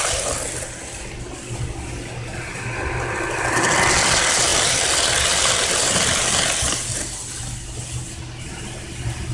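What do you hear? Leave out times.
HO scale Athearn model diesel locomotives running at top speed around a layout: an electric motor whirring and metal wheels rattling on the rails. The sound swells loud several times as the train passes close and fades as it runs away, over a steady low hum.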